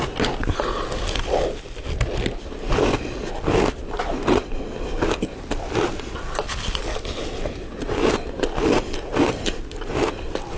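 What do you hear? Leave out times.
A person biting and chewing mouthfuls of coloured shaved ice, picked up close by a clip-on microphone: continual irregular crunching and crackling, with a few sharper crunches standing out.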